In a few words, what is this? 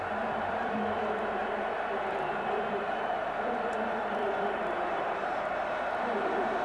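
crowd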